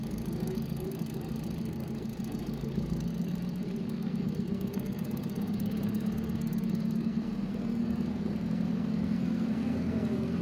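Standby generator's engine running off load after a remote-start contact on its controller. It is a steady hum that grows louder and fuller about two thirds of the way in as the engine comes up to rated speed.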